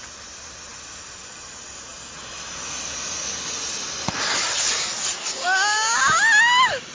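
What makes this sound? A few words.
rocket motor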